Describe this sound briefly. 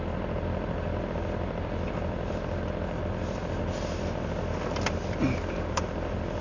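Steady low vehicle rumble heard from inside a car's cabin.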